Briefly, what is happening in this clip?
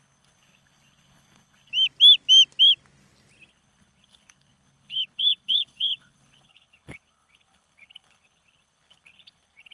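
Turkey poults a few days old peeping steadily in short, high chirps.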